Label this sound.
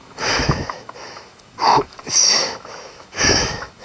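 breathing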